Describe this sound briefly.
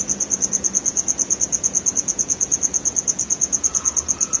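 Crickets chirping.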